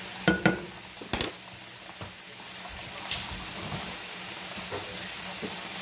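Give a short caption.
Shrimp sizzling as they sauté in butter in a nonstick skillet, stirred with a wooden spoon.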